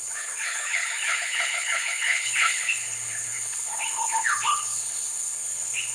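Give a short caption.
Wild birds calling at a marsh pond.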